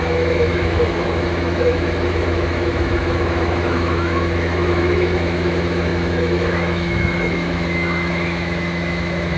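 A steady low hum of room noise, with faint, indistinct sound from a television playing a videotape and a thin high tone near the end.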